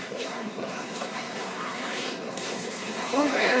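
Indistinct background talk of people in the room, with one voice growing louder and clearer near the end.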